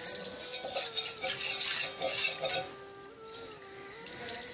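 Metal pots and a lid clinking and scraping for about two seconds, starting about half a second in. Faint steady tones sound behind them.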